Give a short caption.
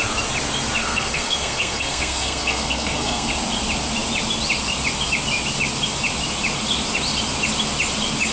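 Birds chirping.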